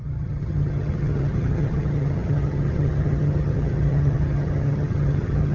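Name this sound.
car interior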